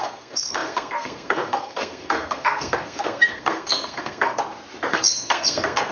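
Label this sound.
table tennis ball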